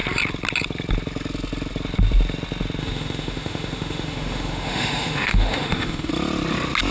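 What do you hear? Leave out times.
Dirt bike engine running on a rough woods trail, its revs rising and falling several times, with sharp knocks and clatter from the bike over the bumpy ground.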